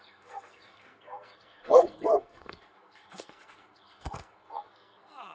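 A dog barking: two short, loud barks about one and a half seconds in, with softer yelps scattered around them and a couple of sharp knocks.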